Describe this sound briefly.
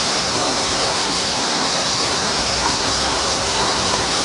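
Steady rushing noise of running water, even and unbroken throughout.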